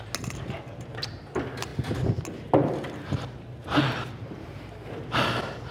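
Scattered knocks and footsteps of people moving about on a stage, with a few short rushes of noise.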